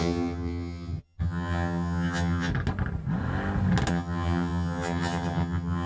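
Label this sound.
car exhaust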